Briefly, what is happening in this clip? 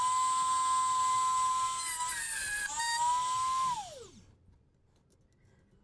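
Rotary tool's high-speed motor whining as its bit cuts notches into the rim of a teak wheel. The pitch sags each time the bit bites into the wood.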